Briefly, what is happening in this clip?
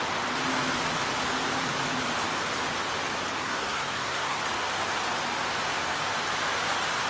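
Lionel O-gauge tinplate trains running on three-rail steel track, a steady rushing rumble of wheels and motors. It swells slightly now and then.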